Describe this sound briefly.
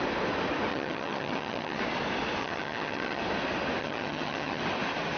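Union Pacific freight train of covered hoppers and tank cars passing close by: steady, loud noise of steel wheels on rail, with a faint high wheel squeal running through it.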